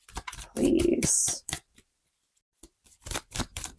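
Tarot cards being shuffled by hand: a quick run of light papery clicks in the last second, with a few fainter clicks near the start.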